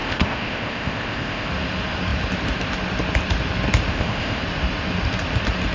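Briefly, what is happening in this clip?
Typing on a computer keyboard: scattered keystroke clicks.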